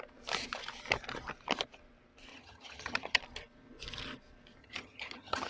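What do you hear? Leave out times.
A large sheet of Manila pattern paper rustling and crinkling as it is handled and folded by hand, in irregular bursts with a few sharper crackles.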